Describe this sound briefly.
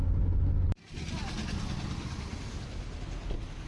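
Low, steady rumble of a car, heard from inside the cabin.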